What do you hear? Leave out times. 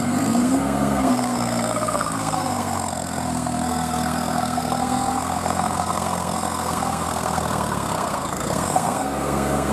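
Kubota B2441 compact tractor's three-cylinder diesel engine idling.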